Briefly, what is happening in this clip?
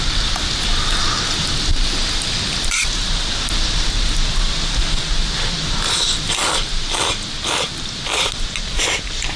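Campfire crackling with a few sharp pops.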